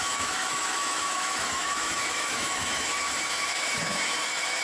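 Electric motor driving a robot's ball singulator rollers, running with a steady whine, with a few soft low thumps as foam balls are pushed through the rollers.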